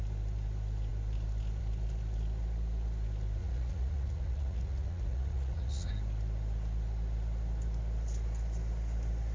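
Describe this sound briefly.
Jeep Wrangler driving on the road, heard from inside the cabin: a steady low engine and road drone.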